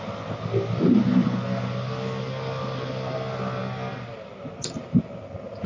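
A low steady hum that cuts out about four seconds in, then a few sharp clicks near the end, the loudest as a person comes in carrying a plastic tub.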